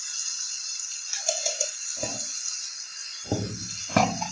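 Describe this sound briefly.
Vegetables and tomato paste sizzling faintly in a kadai on the gas stove, with a few knocks of a container lid and small containers being handled on the stone countertop.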